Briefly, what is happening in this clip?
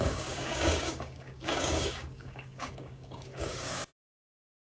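A person eating.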